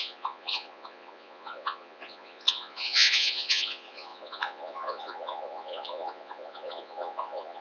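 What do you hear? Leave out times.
Close-up chewing and lip-smacking while eating fried shrimp: many small irregular mouth clicks.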